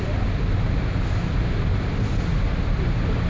XinXi Park, Taipei City - Children and the elderly
In the park, Children and the elderly, Environmental sounds, Traffic Sound
Please turn up the volume a little
Binaural recordings, Sony PCM D100 + Soundman OKM II